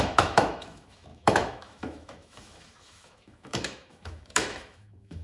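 Plastic door sill trim panel being pulled up by hand, its retaining clips letting go in several sharp clicks and knocks, with plastic rubbing between them.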